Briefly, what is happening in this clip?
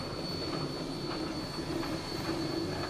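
A train of flatcars and Shay geared steam locomotives, among them Western Maryland Shay No. 6, rolling slowly past close by on a curve.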